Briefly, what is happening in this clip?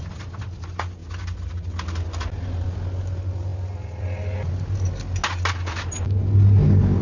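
Scattered metallic clinks and taps as a scooter carburettor body and a screwdriver are handled against a steel tray.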